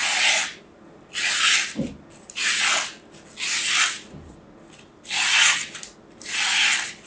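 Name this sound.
floral foam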